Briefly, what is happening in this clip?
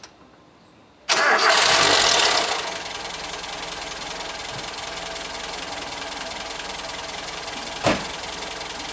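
Toyota 4K pushrod four-cylinder engine cold-started.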